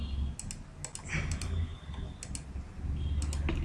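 Computer keyboard keys being pressed, with irregular clicks a few times a second, over a low steady hum.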